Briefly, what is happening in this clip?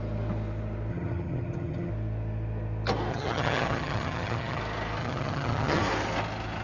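Diesel engines of a Mahindra Arjun 605 DI tractor pulling a loaded earth trolley and of a tracked excavator, running steadily.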